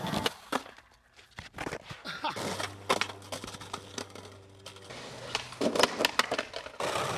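Skateboard wheels rolling and decks clacking and slapping on concrete through a run of slams and landings, with sharp hits scattered throughout. A low steady hum sits in the middle, and a rough rolling rumble comes near the end.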